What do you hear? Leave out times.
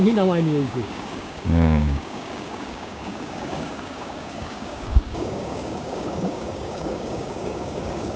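Fast ebb-tide current rushing through a narrow mangrove creek in a steady churning rush of water, the outflow of a new-moon spring tide.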